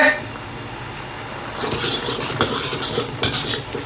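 A large metal ladle scraping and clinking against a wok while stirring a sauce that is reducing over high heat. The sound is quiet at first, then busier with separate clinks from about two seconds in.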